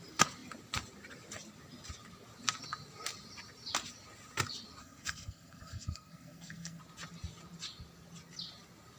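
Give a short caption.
Footsteps on stone paving and stone steps, sharp clicking steps at a walking pace, with faint bird chirps in the background.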